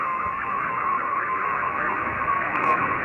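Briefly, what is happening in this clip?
Shortwave radio signal carrying a Fldigi MFSK picture transmission.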